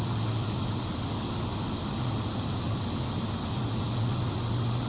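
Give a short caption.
Steady rush of air from a broadcast transmitter's forced-air cooling, with a low electrical hum that swells and fades irregularly underneath.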